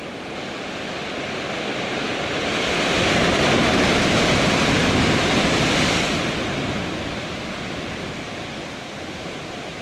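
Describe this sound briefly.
Sea surf breaking against a rocky shore: a steady wash of water.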